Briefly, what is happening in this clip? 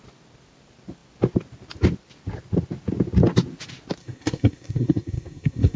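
Plastic panels of a perforated plastic magazine file holder being handled and fitted together: a run of light clicks, taps and rubbing.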